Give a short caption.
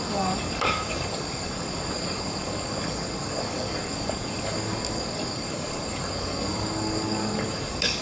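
Hammer driving nails into upright wooden planks.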